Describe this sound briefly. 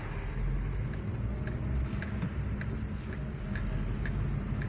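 Road noise heard from inside a moving car in city traffic.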